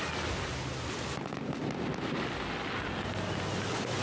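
Aerial fireworks bursting: a rapid cluster of sharp bangs and crackles about one and a half seconds in, followed by a few fainter pops, over steady background noise.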